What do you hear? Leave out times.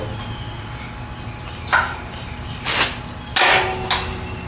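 Scattered light metal clicks and clinks of a long screwdriver working down the distributor drive gear bore of a VW Type 1 engine case, centering the drive gear shims.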